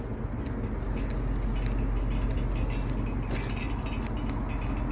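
Steady low rumble of outdoor background noise, with scattered light ticks and clicks that bunch up about three and a half seconds in.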